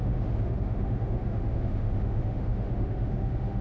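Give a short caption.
Steady engine and tyre rumble inside a moving car on a highway, with a few faint brief clicks.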